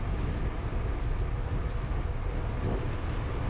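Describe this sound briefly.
Steady low rumble of wind buffeting a bike-mounted camera's microphone, with tyre and road noise from the moving bicycle.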